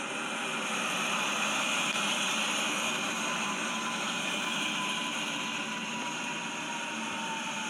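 Electric train pulling in and braking: a rushing hiss that swells and then slowly fades, with a faint whine falling in pitch.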